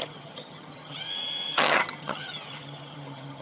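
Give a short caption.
Handheld electric starter spinning a 1973 Fox 29 two-stroke glow engine in short bursts, with sharp clacks, the engine not catching because it is flooded, too wet. A steady low hum runs underneath.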